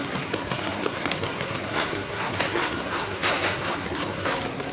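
Steel spoon stirring thick masala gravy in a metal kadai: irregular scrapes and light knocks against the pan, over a steady low hum.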